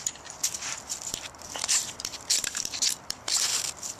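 A steel striker scraped hard and fast, again and again, along a magnesium fire starter's rod to throw sparks into tinder: a run of irregular short, bright rasps, a few of them longer.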